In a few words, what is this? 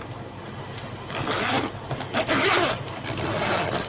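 zipper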